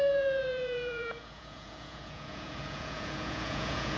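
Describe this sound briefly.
Fire truck siren sounding a single wail.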